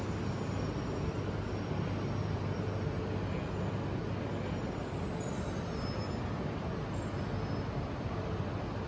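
Steady low hum and even rushing noise of Shinkansen trains standing at the platform, without any sudden clunk.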